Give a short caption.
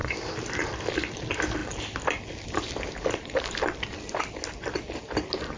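Close-miked chewing of a steak-and-cheese quesadilla dipped in salsa: a steady run of small mouth clicks and smacks.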